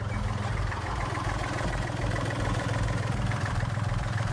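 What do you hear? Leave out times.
A sailboat's inboard diesel engine idling steadily with an even low throb, freshly restarted after new filters, coolant, impeller and a cleaned heat exchanger.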